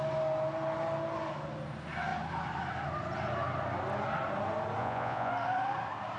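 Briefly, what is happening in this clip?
Drift cars' engines revving up and down hard, over and over, with tyres skidding as the cars slide sideways.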